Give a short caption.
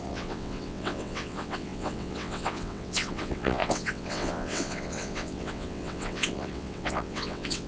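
A person chewing and biting chicken momo dumplings close to the microphone, with many small irregular wet clicks and mouth sounds. A steady low hum runs underneath.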